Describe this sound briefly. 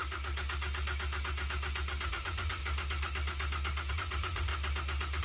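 A few faint clicks.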